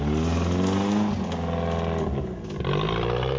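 Off-road 4x4's engine revving: it climbs in pitch and holds, drops away about two and a half seconds in, then revs up again.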